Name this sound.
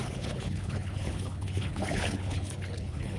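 kayak paddling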